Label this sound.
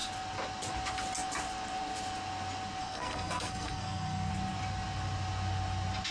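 ground clamp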